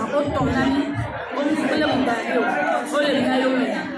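A woman speaking into a handheld microphone, with other voices chattering in the background.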